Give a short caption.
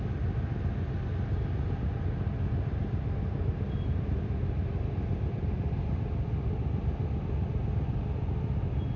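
Passenger riverboat's engines running with a steady low rumble as the boat passes close by.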